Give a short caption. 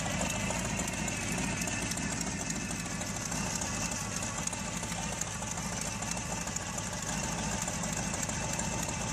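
The hot rod's V8 engine idling through open exhaust headers, loud and steady.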